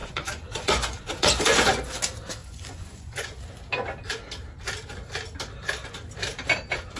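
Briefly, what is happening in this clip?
Vevor hydraulic coil spring compressor being pumped to close up a car coil spring in its cups: irregular metal clicks and ticks.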